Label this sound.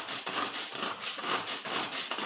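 food chopper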